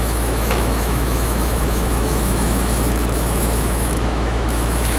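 Steady rushing of a shallow stream flowing over rocks, with a couple of faint ticks.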